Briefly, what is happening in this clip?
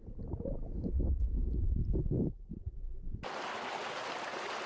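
Stream water.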